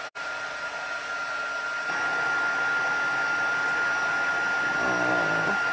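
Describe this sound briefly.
Hot-air heat embossing tool running on its high setting, blowing onto cardstock to melt embossing powder: a steady blowing hiss with a steady high whine.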